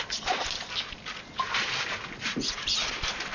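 An animal's irregular breathy bursts of noise, with thin high-pitched gliding squeaks in the second half.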